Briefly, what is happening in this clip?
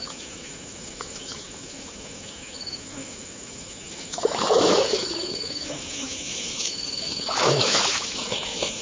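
Steady high insect drone.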